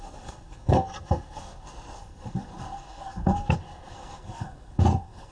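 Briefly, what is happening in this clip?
A lawnmower engine's metal shroud being handled and wiped down on a wooden table, with about five sharp knocks of the engine shifting against the wood.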